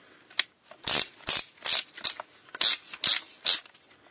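Plastic mechanism of a Black & Decker 14.4 V cordless drill being turned by hand, with the motor not running: a run of short ratcheting clicks. The loudest seven come about every half second from about a second in.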